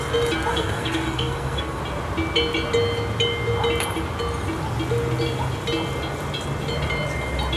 Harenda, Zakopane, Polska - A herd of cows with bells - binaural
A herd of cows with bells and fodder dogs
behind the back, the noise of the road 47
binaural recordins, Olympus LS-100 plus binaural microphones Roland CS-10EM
Suavas Lewy
Zakopane, Poland